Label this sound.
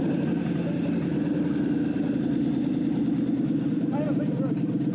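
car engine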